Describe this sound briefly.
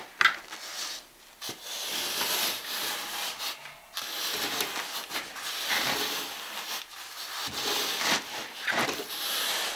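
A wooden float scraping and rubbing across a sandy cement mortar bed in repeated uneven strokes: the shower floor's mortar bed being screeded and floated flat.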